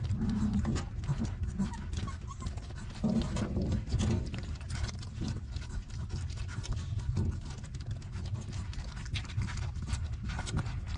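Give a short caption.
Hungry puppies jostling and suckling at their mother dog's teats, with a dog panting and many small wet clicks and knocks as they push and scuffle against her and the box.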